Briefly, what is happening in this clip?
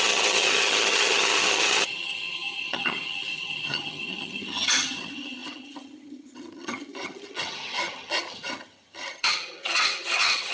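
Portable metal-cutting bandsaw running through a threaded steel rod.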